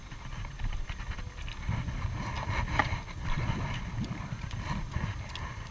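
Scattered light knocks and taps as a caught fish and a spinning rod are handled on a small boat's deck, busiest in the middle, over a low steady rumble.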